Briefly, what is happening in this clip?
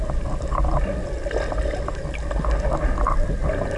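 Underwater sea ambience picked up by a submerged camera: a low, muffled rumble of moving water with a steady hum, and scattered faint clicks and knocks.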